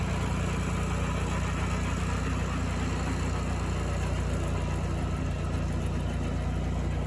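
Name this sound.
tractor engine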